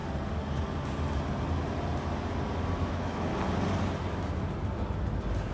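Off-road 4x4 vehicle engines running steadily, a low rumble with a steady hiss over it.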